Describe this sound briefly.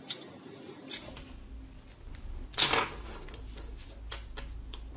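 Short sharp clicks and taps of small steel tube pieces and wooden blocks being handled and set down on a wooden workbench.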